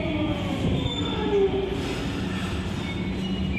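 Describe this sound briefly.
Osaka Metro subway train moving along the platform.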